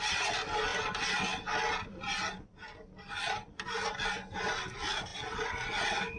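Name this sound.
spoon in pot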